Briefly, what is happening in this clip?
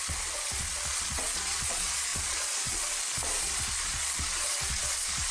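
Bean sprouts, chicken liver and chicken breast sizzling in a frying pan with a steady hiss while a wooden spatula stirs them, knocking on the pan many times.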